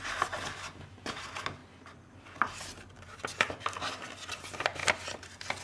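Glossy magazine paper being folded and pressed by hand as the bottom of a small paper bag is shaped: scattered crinkles, rustles and small taps.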